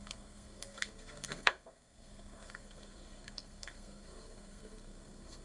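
Soft clicks and taps of fingers pressing thin slices of Arko shaving soap into the bottom of a lathering bowl, a handful of small knocks with the loudest about one and a half seconds in.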